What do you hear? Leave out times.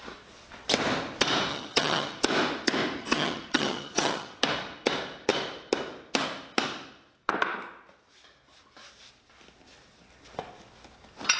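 A shoemaker's hammer striking the leather bottom of a boot held in the lap.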